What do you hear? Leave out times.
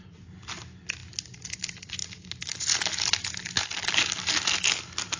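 Plastic wrapper of a baseball card pack being torn open and crinkled by hand.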